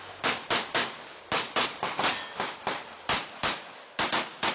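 Open-division competition pistol firing about a dozen shots, mostly in quick pairs, with a short metallic ring after one shot about two seconds in.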